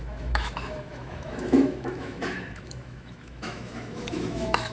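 A metal spoon scraping and clinking against a ceramic plate as rice and sauce are scooped, with a few short sharp clinks, the loudest just under two seconds in.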